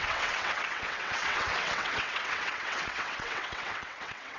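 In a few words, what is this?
applause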